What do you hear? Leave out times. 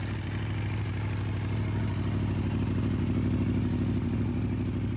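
Aprilia Tuono V4 1100RR's 65-degree V4 engine idling steadily.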